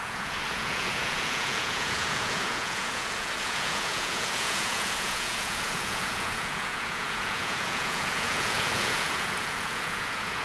Holkham Beach, Holkham, Norfolk, UK - Waves breaking on shore
Waves breaking on the sea shore. Recorded on a Zoom H1n with two Clippy EM272 mics each clipped into a side pocket of a backpack.
East of England, England, United Kingdom, 12 September 2021, 16:44